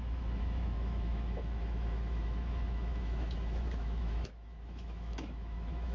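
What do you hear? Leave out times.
Wheeled excavator's diesel engine running hard with a steady low rumble and a faint hydraulic whine.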